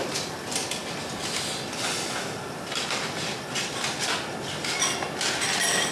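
Scattered small handling clicks and knocks over a steady hiss, with one sharper knock near the end.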